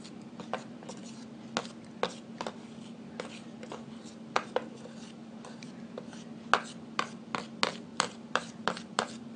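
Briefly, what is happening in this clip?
Metal spoon scraping and digging into a block of packed cornstarch in a plastic container.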